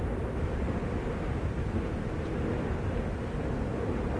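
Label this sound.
volcano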